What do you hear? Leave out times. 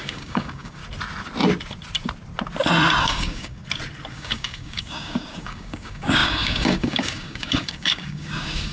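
Hand ratchet on a swivel and extension clicking in short irregular runs, with metal tool clinks and knocks, as a bolt is turned down until it is tight.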